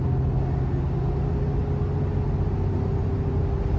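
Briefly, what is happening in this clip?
Interior drone of a moving Alexander Dennis Enviro500 Euro 5 double-decker diesel bus heard from the lower deck: steady low engine hum and road noise, its pitch shifting up and down a few times as the bus changes speed.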